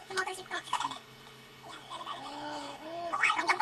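A woman and a young man laughing hard, in broken bursts with high squealing rises and falls of pitch, loudest near the end.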